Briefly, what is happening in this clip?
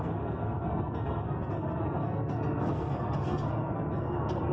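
Engine and road noise heard from inside a vehicle's cab while driving.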